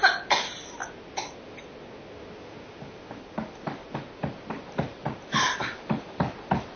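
A woman's harsh cough right at the start, followed by a few more coughs. From about three and a half seconds in come short, rapid coughing heaves, about three a second, as her body convulses.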